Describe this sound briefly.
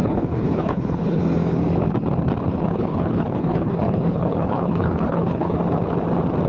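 Motorcycle engine running steadily at cruising speed, heard from the rider's seat, under a steady rush of wind and road noise.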